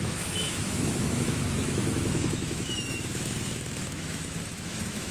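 Motorcycle and car engines running as traffic drives through a flooded road, over a steady hiss of rain and moving water. The engine sound swells briefly about a second in.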